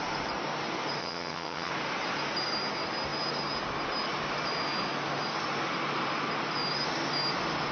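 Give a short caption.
Boeing 787's Rolls-Royce Trent 1000 turbofans at taxi idle.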